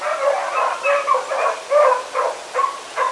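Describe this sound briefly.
A pack of rabbit hounds baying continuously, many overlapping short cries, as they run a rabbit on its trail.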